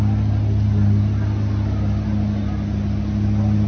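An engine idling at a steady low pitch, with faint voices in the background.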